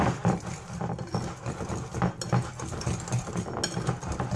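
Metal balloon whisk beating thick, sticky pancake batter in a glass bowl, the wires clicking and scraping against the glass in quick, uneven strokes, about two or three a second.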